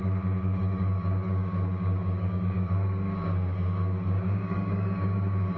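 Multirotor drone's electric motors and propellers whirring steadily, heard from the camera mounted on the drone. A low hum sits under a high whine that wavers slightly in pitch.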